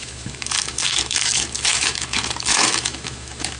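Foil wrapper of a 2012 Bowman baseball card pack being torn open and crinkled by hand: a run of crackling, with the loudest crinkles about two and three seconds in and a few small clicks near the end.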